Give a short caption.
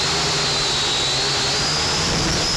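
Small camera drone's motors and propellers whining, picked up by its own onboard microphone: a loud steady buzz with a high whine that wavers up and down in pitch as the throttle changes.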